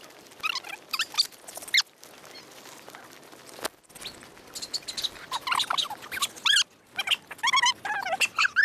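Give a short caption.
Clusters of short, high-pitched squeaks and chirps from animals, with scattered light clicks and crunches of footsteps on a dry dirt trail.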